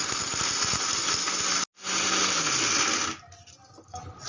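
Electric mixer grinder running at full speed, coarsely grinding almonds, with a very short break a little past halfway. It stops about three seconds in, followed by a few light clicks of the jar being handled.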